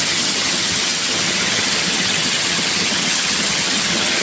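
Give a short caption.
Gravity-feed paint spray gun running on compressed air, a steady loud hiss as it sprays a coat of primer.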